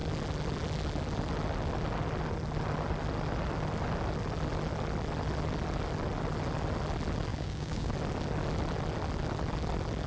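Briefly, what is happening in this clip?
Yuneec Typhoon G drone's electric motors and propellers droning steadily in flight, heard up close with a constant low hum and rushing noise.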